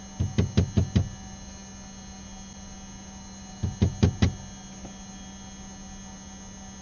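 Fingertip tapping on the cockpit's old analog fuel quantity gauges to free sticking needles: a quick run of about five taps, then about four more a few seconds later. A steady electrical hum runs underneath.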